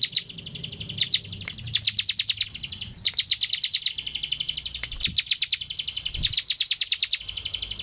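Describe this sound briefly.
Bar-winged prinia (ciblek) singing its fast rattling 'ngebren' trill.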